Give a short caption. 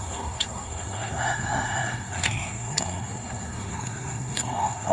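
Domestic chickens clucking.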